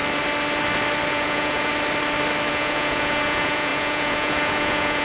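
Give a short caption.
Electric motor and propeller of an FPV model aircraft running at a steady cruise pitch, with wind rush, as heard from the aircraft's onboard camera.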